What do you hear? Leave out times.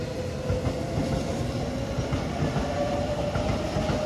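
Electric commuter train pulling away.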